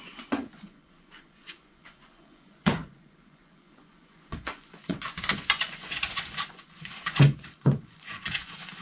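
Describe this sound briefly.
A painted wooden vent box knocking and scraping as it is handled and pushed into a rectangular opening in a wall, with scattered clicks and a few louder thumps.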